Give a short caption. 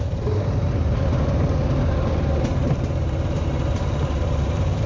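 Off-road vehicle engine running on the trail under changing throttle, its pitch stepping up and down as it revs and eases off.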